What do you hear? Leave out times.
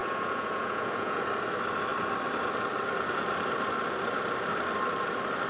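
Lodge and Shipley manual metal lathe running under power while single-point threading 8 threads per inch on a high-carbon steel bolt: a steady mechanical running noise with a constant high whine.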